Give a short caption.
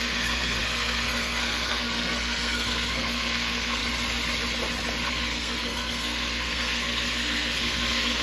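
Small whole mojarra fish frying in hot oil in a clay cazuela: a steady sizzle.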